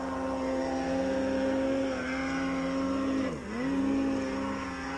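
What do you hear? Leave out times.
Snowmobile engines running and revving, their pitch swinging up and down again and again as throttles are worked.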